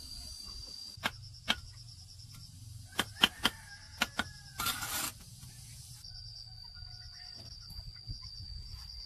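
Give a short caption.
A steady high-pitched insect trill, dropping out briefly a few times, with scattered sharp taps and knocks over it, some in quick runs of several in a row.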